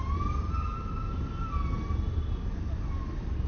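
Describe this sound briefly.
Congested city traffic heard from a motorcycle: a steady low rumble of engines.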